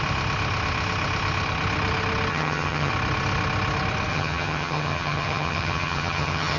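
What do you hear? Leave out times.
Heavy machinery engine idling steadily: a constant low hum with a faint steady whine over it.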